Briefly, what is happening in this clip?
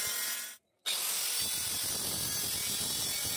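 Handheld electric saw cutting a wooden board to size.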